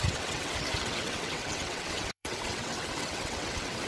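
Steady rush of running water: spring water flowing into a concrete fish pond. It cuts out completely for a moment a little past halfway.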